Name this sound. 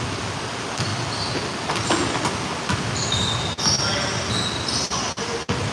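basketball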